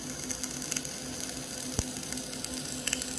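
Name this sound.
welding arc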